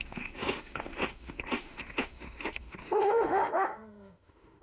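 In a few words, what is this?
dog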